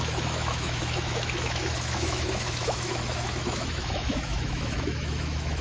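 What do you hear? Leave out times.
Water running and splashing steadily in a small waterfall, with a low steady hum underneath.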